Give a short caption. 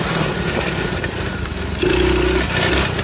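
ATV engine running while being ridden.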